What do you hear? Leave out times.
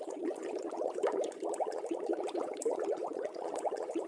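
Aquarium water bubbling: a steady, dense stream of small air bubbles.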